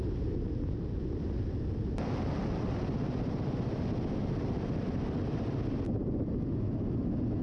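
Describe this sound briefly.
Ka-52 attack helicopter's coaxial rotors and twin turboshaft engines running in flight, a loud, steady drone with a fine rapid pulsing, heard close up from on board.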